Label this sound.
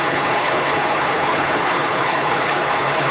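lathe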